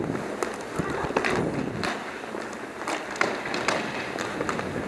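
Roller hockey play: inline skates striding on the rink floor, with scattered sharp clacks of sticks and puck.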